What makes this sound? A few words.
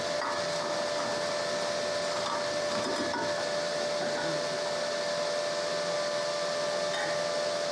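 welding arc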